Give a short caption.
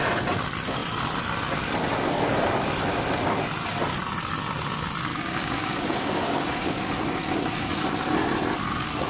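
Pneumatic chipping hammer running steadily, hammering rust off the steel of a ship's gangway.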